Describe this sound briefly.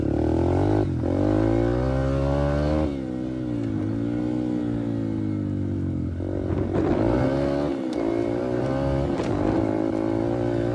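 Dirt bike engine revving up and easing off again and again while the bike is ridden.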